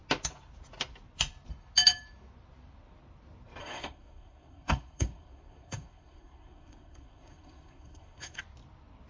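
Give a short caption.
Metal spoon clinking and tapping against a ceramic bowl while stirring corned beef and chopped spring onions.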